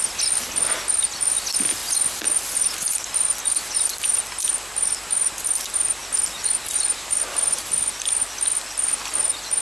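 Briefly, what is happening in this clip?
An insect chirping in a steady, evenly pulsed high pitch, with faint scattered crackles and rustles of hands picking roasted wheat and chickpeas out of ash and dry stubble.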